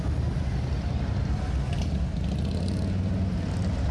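A line of motorcycles riding slowly past, their engines making a loud, steady low-pitched sound.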